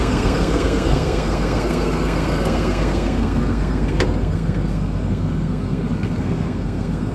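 Steady low rumble of a parked Snap-on tool truck running, with a single sharp click about three and a half seconds in.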